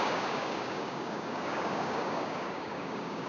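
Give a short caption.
Ocean surf: waves washing in and drawing back.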